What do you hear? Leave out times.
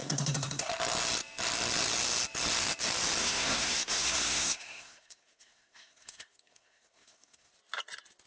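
Turning gouge cutting a spinning glued-up madrone and walnut bowl blank on a wood lathe.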